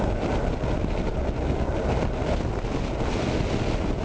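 Steady wind rumble on the microphone of a camera on a moving bicycle, mixed with the noise of road traffic.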